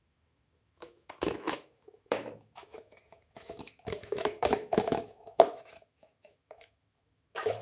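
Glossy slime being pressed and stretched by hand, giving a run of sticky pops and crackles from about half a second in, with a last short cluster near the end.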